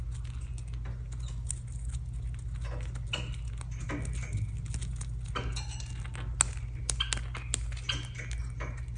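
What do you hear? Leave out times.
A parrotlet's beak tearing and crunching a dried red chili pepper: a string of small, irregular clicks and crackles.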